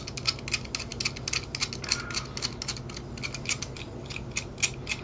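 Number wheels of a Master Lock Pro Series 1177 four-wheel combination padlock spun with the fingers: a quick, irregular run of light clicks as each wheel snaps from number to number.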